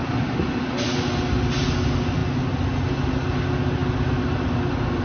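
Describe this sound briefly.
Metra commuter train of bilevel gallery cars rolling past on the rails: a steady rumble of wheels with a low, steady hum.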